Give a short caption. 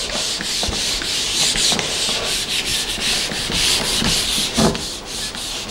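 A hand-held board duster scrubbing quickly back and forth across a whiteboard, wiping off marker writing.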